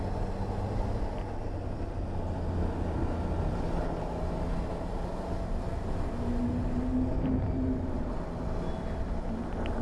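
Triumph Trident 660's inline three-cylinder engine running steadily at a cruise of about 50 km/h in fourth gear, with road and wind noise, heard from the rider's seat.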